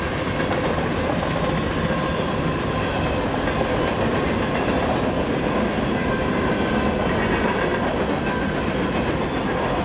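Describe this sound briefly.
Freight cars of a manifest train rolling past at speed: a steady rumble and clatter of steel wheels on the rails.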